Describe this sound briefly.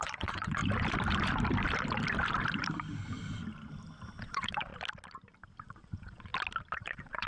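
Scuba diver breathing underwater through a regulator.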